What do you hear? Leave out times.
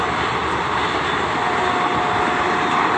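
Passenger train running past.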